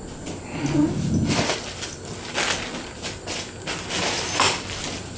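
Light clicks and knocks of plastic toy soldiers being handled and set down on a wooden tabletop, with one sharper click about four and a half seconds in.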